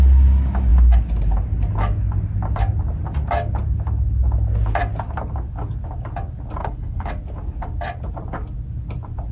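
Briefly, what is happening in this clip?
Old spin-on oil filter being unscrewed by hand from a Subaru EJ20 turbo engine, with scattered clicks and scrapes.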